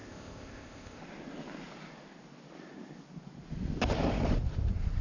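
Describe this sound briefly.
Snowboard sliding over snow.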